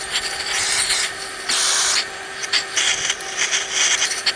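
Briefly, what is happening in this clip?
Oxy-fuel torch flame hissing steadily with irregular crackles as it heats a steel wheel hub to expand it for fitting a bearing race.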